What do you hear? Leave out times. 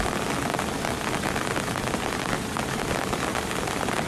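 Steady rain falling, many individual drops ticking sharply through an even hiss.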